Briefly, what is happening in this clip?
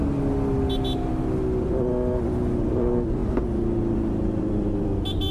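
Kawasaki Z900's inline-four engine revving up and backing off again and again under acceleration, rising and falling in pitch, with crackles from the exhaust.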